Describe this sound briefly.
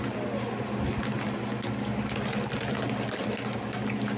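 Plastic snack bag crinkling as fingers rummage inside it for corn snacks.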